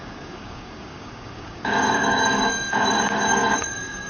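Crosley CR62 Kettle Classic telephone ringing: one double ring, two bursts of under a second each with a short gap between, starting about two seconds in. A sharp click sounds during the second burst.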